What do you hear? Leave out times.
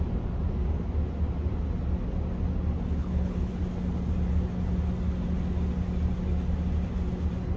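Steady, loud drone of heavy industrial machinery: a constant low hum at one unchanging pitch over a rumbling noise.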